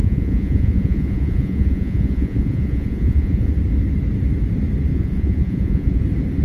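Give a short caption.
Jet airliner cabin noise on final approach to landing: a steady rumble of engines and airflow with a faint steady whine, heard from inside the cabin.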